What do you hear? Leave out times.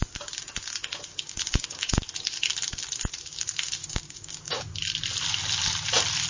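Cumin seeds and whole spices sizzling in hot oil in an aluminium kadhai, with scattered clicks of a steel ladle against the pan.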